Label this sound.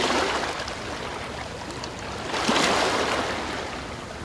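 ambient noise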